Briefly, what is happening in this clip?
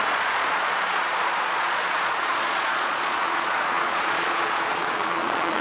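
Steady rushing noise of highway traffic: a convoy of tow trucks, semi-trucks and cars passing on the road.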